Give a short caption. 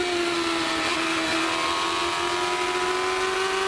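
Formula 1000 race car's 1000 cc motorcycle engine running at high revs on track.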